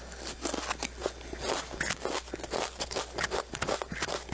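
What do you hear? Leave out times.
Crisp, rapid crunching of raw red onion being bitten and chewed close to the microphone.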